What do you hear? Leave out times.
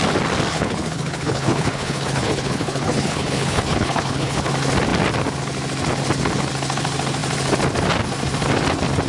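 Robinson R44 helicopter running at close range, its piston engine humming steadily under the fast, even chop of the main rotor as it lifts off the pad.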